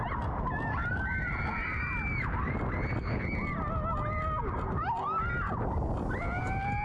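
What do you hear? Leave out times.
Several people screaming and shrieking at once in long, held high cries that overlap and slide in pitch, over a loud steady rushing noise.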